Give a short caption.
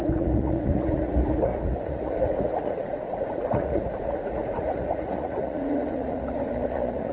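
Water slapping against a bass boat's hull and wind buffeting the microphone, swelling and easing.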